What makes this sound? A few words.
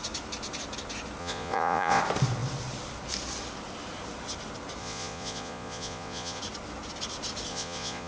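marker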